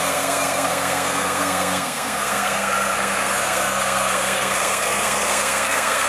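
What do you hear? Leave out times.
Wheel loader's diesel engine running steadily under load as it works loose earth.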